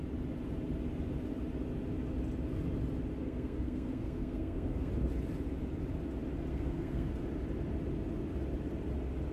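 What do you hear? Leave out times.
Motorhome engine and road noise heard from inside the cab while driving on a highway.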